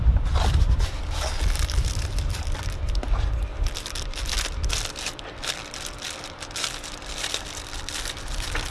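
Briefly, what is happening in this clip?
Cardboard box of an STP cartridge oil filter being opened and the filter's plastic wrapping crinkled and pulled off: a run of irregular crackles and rustles. A low wind rumble on the microphone comes and goes underneath.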